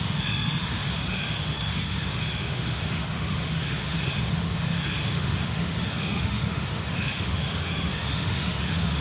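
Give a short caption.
Outdoor ambience: a steady low rumble with faint, wavering high chirps.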